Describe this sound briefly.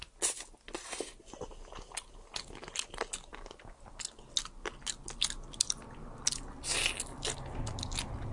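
Close-miked eating of curry-flavoured braised chicken wings.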